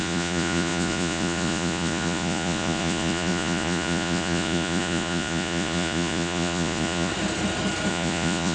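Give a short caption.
Diesel locomotive engine running steadily, heard close up inside the engine compartment, with a rapid even pulsing beat and a thin steady whine over it.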